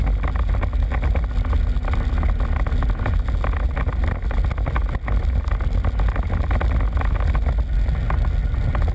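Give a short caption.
ATV engine running steadily while riding a rough dirt trail: a heavy low rumble with frequent small knocks and rattles from the bumps.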